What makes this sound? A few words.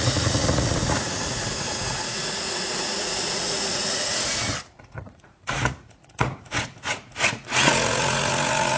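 cordless drill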